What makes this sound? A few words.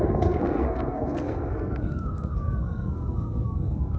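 siren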